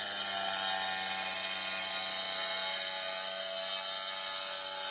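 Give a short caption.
Stihl TSA 230 battery-powered cutoff saw running at full speed, its blade cutting through a slab of natural bluestone with a steady whine.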